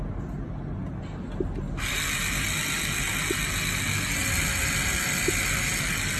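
Kemei 3-in-1 epilator with its callus-remover roller head fitted, switched on: its small motor and spinning roller run with a steady high buzz from about one and a half seconds in, stopping just before the end.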